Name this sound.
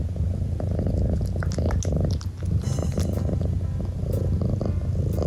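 cat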